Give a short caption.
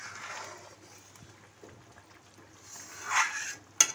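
A metal spoon stirring kadai paneer gravy in a metal kadai, scraping the pan.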